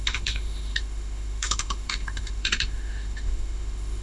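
Computer keyboard typing: faint keystrokes in irregular clusters with short pauses between them.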